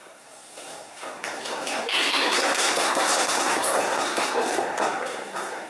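Audience applauding: many overlapping hand claps that start about half a second in and thin out near the end.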